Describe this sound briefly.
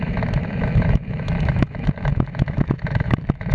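Mountain bike descending a dirt trail at speed: wind rushing over the camera microphone and the knobby tyre rolling over dirt, with frequent rattles and knocks as the bike runs over bumps.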